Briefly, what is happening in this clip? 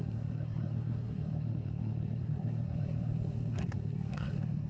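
1992 Nissan 300ZX Twin-Turbo's VG30DETT V6 engine running, heard from inside the cabin as a steady low drone.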